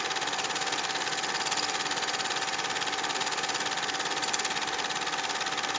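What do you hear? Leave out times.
Super 8 film projector running: a steady mechanical whir with a constant mid-pitched tone, unchanging throughout.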